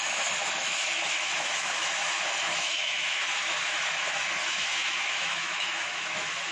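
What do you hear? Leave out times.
Teriyaki sauce sizzling hard in a hot frying pan around a piece of fried chicken, a steady loud hiss.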